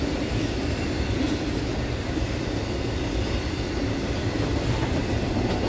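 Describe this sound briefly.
Intermodal freight cars loaded with highway trailers and double-stacked containers rolling past: a steady rumble of steel wheels on rail with clickety-clack.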